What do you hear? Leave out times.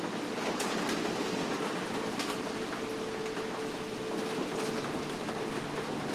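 Steady ambient sound bed: a dense hiss-like wash with a few low held tones and scattered faint crackles.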